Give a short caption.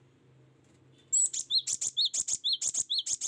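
Cinereous tit (gelatik batu) singing.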